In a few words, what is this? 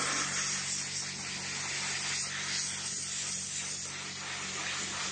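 pressure washer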